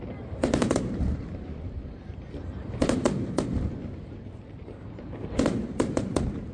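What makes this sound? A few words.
fireworks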